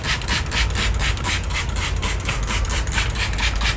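Hand trigger spray bottle squirting water onto a glass window in rapid, evenly spaced hissing bursts, several a second.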